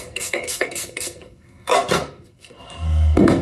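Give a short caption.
A fragrance spray bottle being pumped at the neck: several short sprays.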